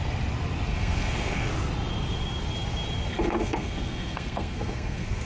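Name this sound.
glass bottles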